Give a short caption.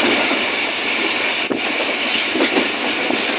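Passenger train running at speed, heard from inside the coach by the window: a steady rush and rumble of wheels on rails, with runs of clickety-clack as the wheels pass over rail joints now and then.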